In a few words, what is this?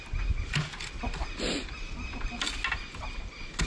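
spade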